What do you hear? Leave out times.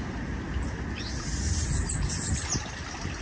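A small bird chirping from the mangroves.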